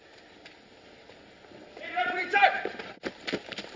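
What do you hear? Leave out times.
A short shout.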